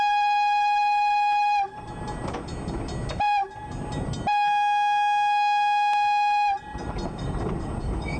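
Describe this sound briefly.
Horn of an ex-New York City Transit R-30 subway train sounding the grade-crossing signal: two long blasts, a short one and a final long one, a single steady note, very loud. Between and after the blasts the wheels run along the track with rail-joint clicks.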